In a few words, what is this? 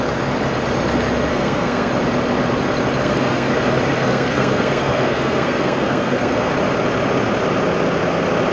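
truck engine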